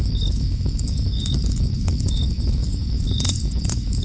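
Crickets chirping in short, irregular chirps over a continuous high trill, with a steady low rumble underneath, as in a night-time woodland ambience.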